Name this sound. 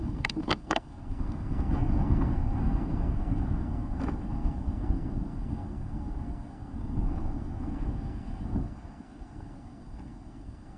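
camera shutter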